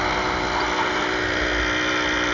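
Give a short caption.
Jawa 20 Pionýr's 50 cc two-stroke single-cylinder engine running steadily under way at cruising speed, its pitch drifting up and down only a little.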